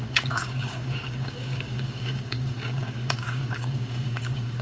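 A person chewing a mouthful of Froot Loops cereal in milk, close to the microphone, with scattered soft crunches and wet mouth clicks over a steady low hum.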